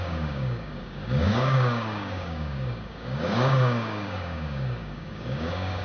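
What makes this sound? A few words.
car exhaust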